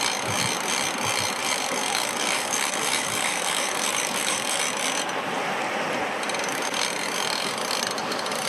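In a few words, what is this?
fishing reel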